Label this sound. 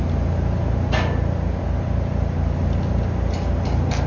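arc welding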